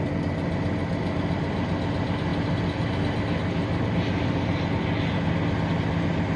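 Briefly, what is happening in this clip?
Heavy diesel engine running steadily at an unchanging pitch, a low drone with no revving.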